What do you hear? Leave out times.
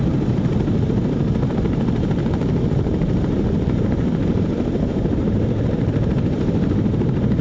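CH-46 Sea Knight tandem-rotor helicopter running on the ground with its rotors turning: a loud, even rotor and turbine noise with no change in pitch.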